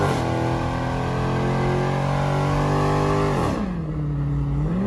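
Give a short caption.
Dodge Challenger's engine revving hard during a burnout, tyres spinning.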